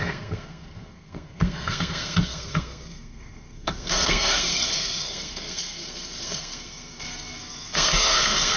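Small electric screwdriver whirring in two bursts, about three and a half seconds in and again near the end, backing out the Phillips screws of a laptop's plastic bottom cover. Before them come a few sharp clicks of the tool against the case.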